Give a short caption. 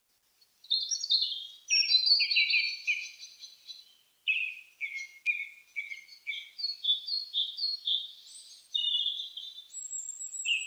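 Songbirds chirping and trilling.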